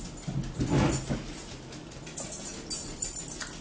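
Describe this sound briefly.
Forks clicking and scraping on plates with the small sounds of eating, many short sharp clicks scattered through, and a dog whimpering now and then.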